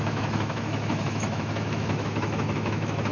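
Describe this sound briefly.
Sonalika RX 60 tractor's diesel engine running steadily under load, driving a straw reaper that picks up and chops wheat stubble into chaff. It is a steady low drone with the machine's busy rattle over it.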